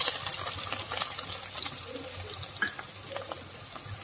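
Shallots sizzling in hot oil with tempering seeds in a frying pan, a steady hiss with scattered small crackles that dies down gradually.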